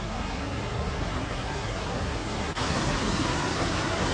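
Steady outdoor rushing noise with no clear events in it, briefly dipping about two-thirds of the way through.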